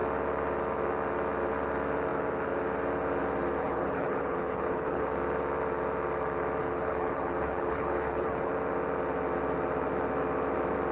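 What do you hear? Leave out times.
Solo 210 single-cylinder two-stroke paramotor engine and propeller running steadily in flight, holding an even throttle with no change in pitch.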